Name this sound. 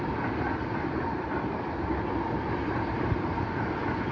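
freight train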